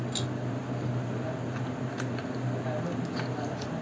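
Plastic building bricks clicking and tapping as they are handled and pressed onto a brick model, a few light clicks scattered through, over a steady low hum.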